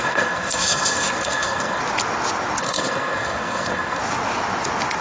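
Green masking tape being laid and pressed down by hand along a car's plastic grill trim: a few short crackles and taps in the first second and one more about three seconds in, over faint hiss.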